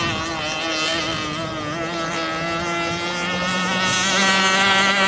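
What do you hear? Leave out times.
Twin Zenoah G260 two-stroke engines of a radio-controlled F1 racing boat running flat out, their high-pitched whine wavering up and down as the boat speeds past and turns.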